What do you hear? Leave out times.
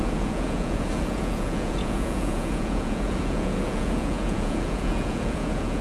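Freight cars of a manifest train rolling past at close range: a steady, even rumble of steel wheels on the rails.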